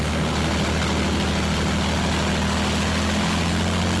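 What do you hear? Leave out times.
Rolls-Royce Merlin V12 aero engines running on ground test stands with a propeller turning.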